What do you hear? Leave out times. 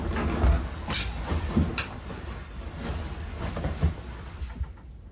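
Fabric rustling and handling noises as a suit jacket is pulled on.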